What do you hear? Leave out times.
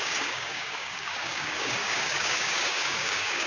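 Small waves washing on a gravelly beach.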